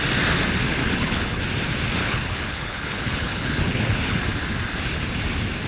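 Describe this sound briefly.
Water rushing and splashing along the hull of a Bavaria 41 Cruiser sailing yacht as she heels and drives through rough waves, with wind buffeting the microphone.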